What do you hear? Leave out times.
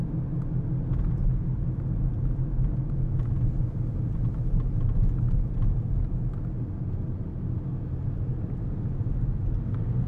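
Car engine and tyre road noise heard from inside the cabin while driving, a steady deep sound with small swells in level.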